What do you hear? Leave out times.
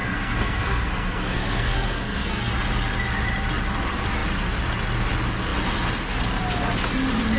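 Steady low drone of a sailing catamaran's engine while motoring.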